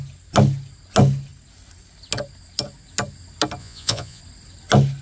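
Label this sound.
wood knocking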